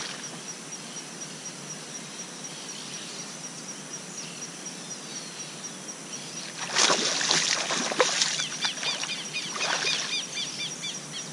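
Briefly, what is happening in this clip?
Water splashing as a hooked trahira (tarucha) thrashes at the surface. The splashes come now and then.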